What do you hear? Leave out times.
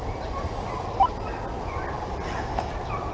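Deer-hunting hounds baying in the distance: a few short, scattered calls.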